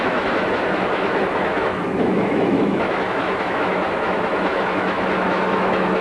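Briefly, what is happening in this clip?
Lo-fi raw black metal from a cassette demo: a dense wall of distorted guitar and drums.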